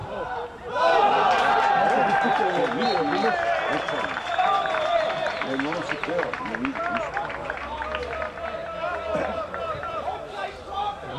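Excited shouting at a football goal: a voice crying "Opa! Opa!", then a long drawn-out shout with held notes that goes on for several seconds.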